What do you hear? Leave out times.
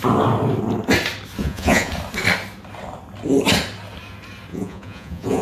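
A dog growling at a robotic toy cat, in several separate spells with a few short barks mixed in.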